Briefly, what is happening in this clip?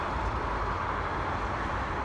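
Steady road traffic noise.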